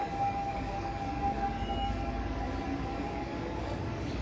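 Siemens C651 metro train pulling away from an elevated station: a steady low rumble of the train on the track, with the high hum of its GTO-VVVF traction equipment holding one tone and fading out about halfway through.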